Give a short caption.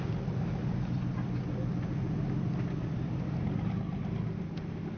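Car engine and road noise heard from inside a car driving slowly.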